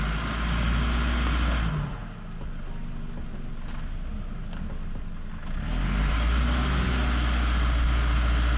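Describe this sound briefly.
Toyota RAV4 engine revving as it works to pull free of sticky, salty mud on traction mats in mud-and-sand mode. Several short revs rise and fall.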